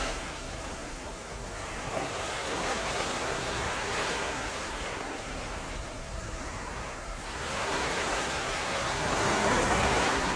Sanzhi, New Taipei City - The sound of the waves